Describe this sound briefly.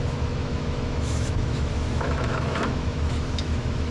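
A steady low mechanical hum, with a few light clicks and taps of a hand wrench working the power steering pump's mounting bolts.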